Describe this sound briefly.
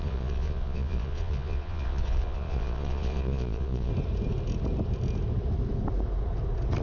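Steady low rumble of wind buffeting the microphone and tyre noise from a bicycle rolling along a road.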